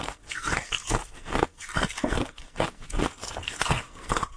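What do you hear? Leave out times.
Clear ice being bitten and chewed: continuous, rapid crunching and cracking as the hard pieces shatter between the teeth.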